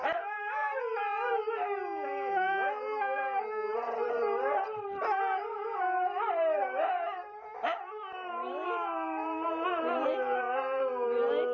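Siberian huskies howling together, several long wavering howls that overlap and glide up and down in pitch without a pause. This is the huskies' 'singing' on cue while waiting for their dinner.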